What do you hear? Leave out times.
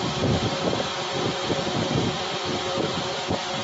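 Compact trim router running on the ash tabletop.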